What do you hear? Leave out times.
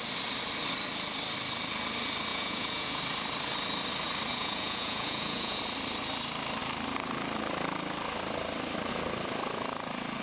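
Eurocopter EC135 air-ambulance helicopter running on the ground with its rotors turning: a steady, loud turbine whine over the rotor noise.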